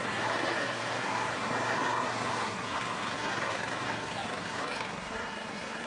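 A small engine running steadily at one speed, with voices in the background.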